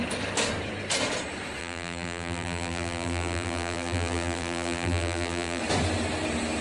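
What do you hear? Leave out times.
Rotary veneer peeling lathe and its log feeder running.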